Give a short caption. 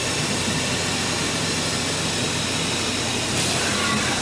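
Hurco VMX30U five-axis machining center at work.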